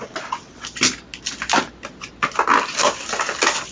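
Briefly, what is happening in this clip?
Foil trading-card pack wrappers crinkling as they are handled and opened, with irregular crackles and small clicks and taps throughout.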